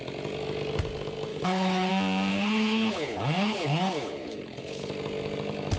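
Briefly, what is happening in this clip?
Gas chainsaw revved to full throttle in about six bursts, cutting wood, and dropping back toward idle between them.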